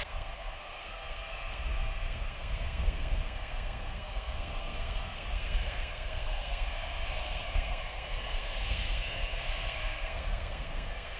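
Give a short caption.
Airbus A320-214's CFM56 jet engines running at taxi power.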